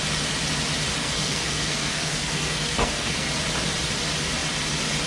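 Sirloin steak tips searing in butter in a hot frying pan, sizzling steadily over the steady hum of a fan, with a single small click about two and a half seconds in.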